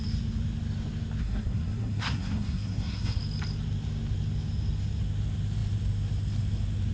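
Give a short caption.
A steady low hum throughout.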